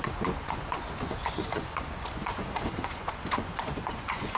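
Carriage horse's hooves clip-clopping on a paved road at a steady walk, about four strikes a second, with a low steady rumble underneath.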